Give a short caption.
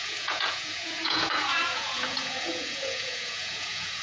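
Sliced onions frying in oil in a pan, a faint steady sizzle.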